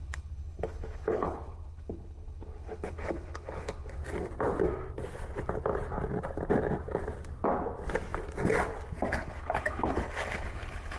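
A small cardboard parcel being opened by hand: a folding knife slitting the tape, and cardboard and paper handled and pulled apart. Irregular taps, scrapes and rustles run over a steady low hum.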